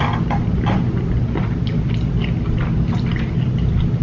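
Plastic fork stirring and lifting birria ramen noodles in broth in a foam cup, close to the microphone: scattered small clicks and soft wet squishes.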